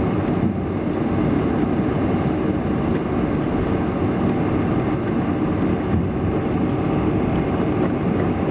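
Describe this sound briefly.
Steady cabin noise inside a four-engined Boeing 747 taxiing: the engines running at low power under a continuous low rumble of the wheels rolling over the taxiway.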